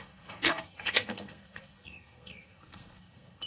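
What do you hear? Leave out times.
Small birds chirping in the background in short high calls.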